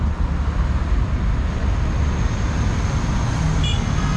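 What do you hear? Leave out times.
Road traffic: a steady low rumble of passing cars and buses.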